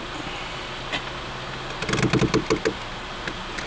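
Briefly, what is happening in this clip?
Smartphone being handled in a plastic phone mount hanging from a car's rear-view mirror: clicking and rattling in four bursts.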